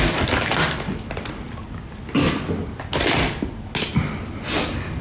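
A dog sniffing close to the microphone, in about five short, irregularly spaced bursts.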